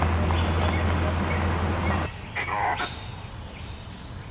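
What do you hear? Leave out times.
Forest insects droning steadily at a high pitch.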